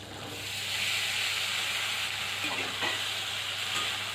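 Cut moringa drumstick pods tipped into hot oil in a steel karahi. The oil sizzles up about a second in and keeps sizzling steadily as the pods are stirred with a spatula.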